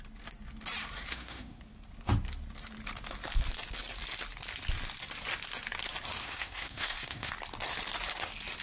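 Cellophane shrink-wrap on a CD jewel case being slit with a knife, then crinkled and peeled off by hand in a long, dense crackle. Two knocks come about two and three and a half seconds in.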